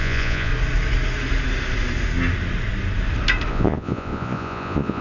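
Wind buffeting the microphone over the low rumble of a ship underway and rushing sea. About four seconds in the low rumble drops away, leaving lighter wind gusts and a faint steady whine.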